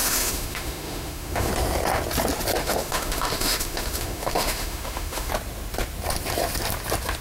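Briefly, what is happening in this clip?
Hands unwrapping a box of 2018 Donruss baseball cards and tearing open its foil card packs: scattered crinkling, rustling and tearing of plastic wrap and pack foil.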